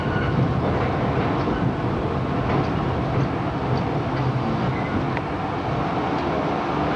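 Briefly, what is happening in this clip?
An R32 New York City subway train running along the track from the platform into the tunnel: a steady rumble of steel wheels on rail with scattered sharp clicks over rail joints, heard from inside the lead car.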